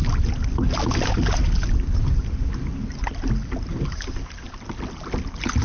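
A hooked fish thrashing and splashing at the water's surface beside a kayak while a hand reaches in to grab it, over a steady low wind rumble on the microphone. The strongest splashing comes from about a half to one and a half seconds in, with another splash near the end.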